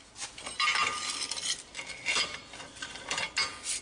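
Aluminum bar stock and metal parts being handled on a steel drill press table: irregular knocks, scrapes and clinks, with a brief ringing clink about a second in.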